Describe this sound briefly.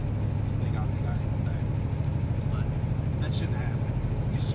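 A semi truck's diesel engine running steadily under way, heard from inside the cab as a loud, even low drone.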